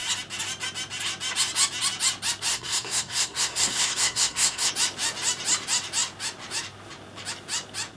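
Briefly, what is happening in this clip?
Zebra finch nestlings about eleven days old begging.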